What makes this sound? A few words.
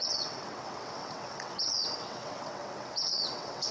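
bird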